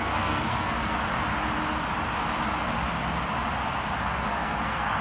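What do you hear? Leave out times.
Boeing 737-800 twin jet engines (CFM56-7B) at takeoff thrust on the takeoff roll: a loud, steady jet roar that slowly fades as the aircraft accelerates away down the runway.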